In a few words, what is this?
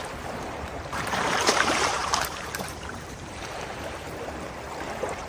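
water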